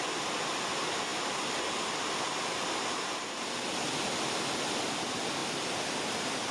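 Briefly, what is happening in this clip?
River whitewater pouring over a dam spillway and down rocky falls and rapids: a steady, dense rush of water that shifts slightly in tone a few times.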